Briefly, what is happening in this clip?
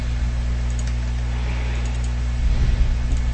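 A few faint computer mouse clicks over a steady low hum.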